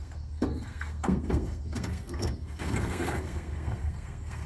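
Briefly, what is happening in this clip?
Scattered knocks, scrapes and rustles as a wooden rod and a wiring loom are worked through the car's body, over a steady low hum.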